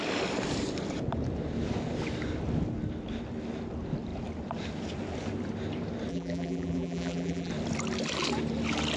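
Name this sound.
splash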